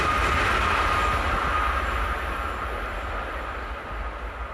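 ÖBB Railjet passenger train receding along the line. Its rolling noise fades steadily, and a high whine from the train dies away within the first second or two.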